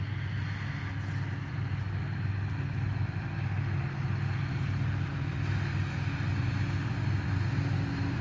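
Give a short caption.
Diesel freight locomotives approaching and passing, their engines rumbling steadily and growing louder.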